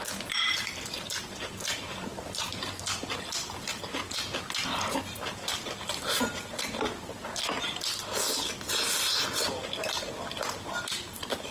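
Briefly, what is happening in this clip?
Close-miked mukbang eating sounds: chewing and crunching of food, including a lettuce wrap, with frequent sharp clicks of chopsticks against ceramic bowls and a cup.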